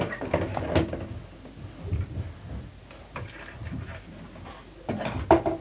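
Knocks, clicks and rattles of a carpet cleaner's plastic parts being handled and fitted together, with the sharpest knocks in the first second and another cluster about five seconds in.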